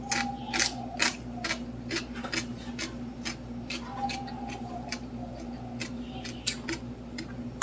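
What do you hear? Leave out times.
Close-up eating sounds.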